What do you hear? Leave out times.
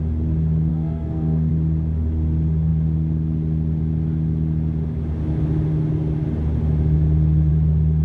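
Turboprop airliner's engines and propellers droning steadily in flight, heard from inside the passenger cabin: a loud, low, even drone that pulses in and out at times.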